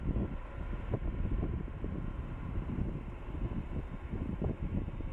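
Low, rumbling, gusty roar of a Boeing 777-200ER's two Pratt & Whitney PW4070 turbofans at climb power, the airliner climbing away after takeoff, slowly fading.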